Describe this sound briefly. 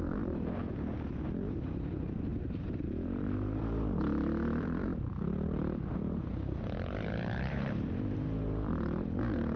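Dirt bike engine being ridden hard off-road, its pitch rising and falling over and over as the throttle opens and closes.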